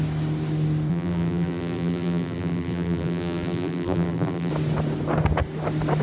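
A 19 ft Sea Runner boat's engine runs steadily under way, heard from inside the cabin over wind and water noise. In the last two seconds a quick run of sharp knocks and rattles comes in.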